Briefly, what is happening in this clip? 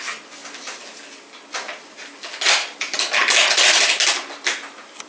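Small packet of cream-of-tartar baking powder crinkling and rustling as it is opened and its powder shaken out into a stainless steel mixing bowl.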